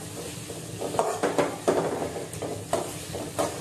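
Sliced onions, shallots and green chillies sizzling in hot oil in a metal kadai while a flat metal spatula stirs them, scraping against the pan a few times a second. The onions are being sautéed until soft.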